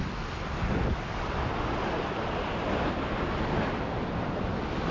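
Ocean surf churning and washing in a steady rush, with wind buffeting the microphone.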